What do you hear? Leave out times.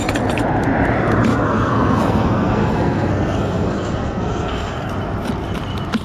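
A car passing by.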